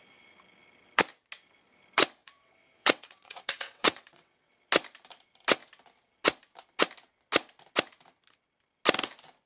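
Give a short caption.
Electric airsoft gun firing 0.2 g BBs into a chronograph.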